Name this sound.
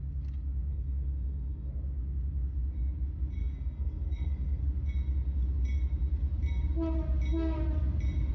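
freight train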